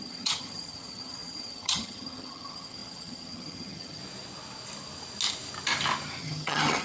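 A handful of short, sharp clicks and taps from hands working wires and a soldering iron on a circuit board, the loudest near the end. Under them is a low steady hiss with a faint high tone.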